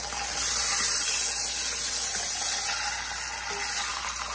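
Beef brisket searing in hot oil in an enameled cast-iron pot: a steady, high sizzle that grows louder about a second in as the brisket is turned over with tongs onto its unseared side.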